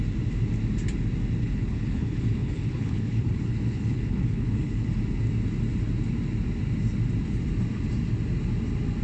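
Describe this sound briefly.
Steady low rumble of an airliner's engines and rushing airflow heard inside the passenger cabin, on the approach for landing.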